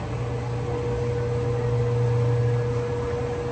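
Coin-operated front-loading laundromat washing machine: a click, then a steady electric hum as it starts letting water in again for the next stage of its wash cycle. The deeper part of the hum fades near the end while a higher steady tone carries on.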